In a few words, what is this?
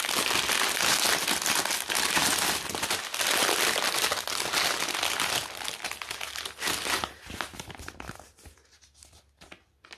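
plastic wrapping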